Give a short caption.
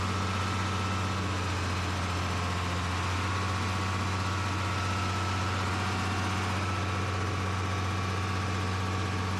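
Open-station farm tractor engine running steadily, heard from the driver's seat.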